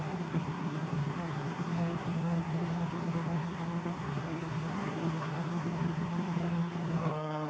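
Claw machine running while being played: a loud, steady mechanical hum and whir with a strong low tone. A short pitched sound comes near the end.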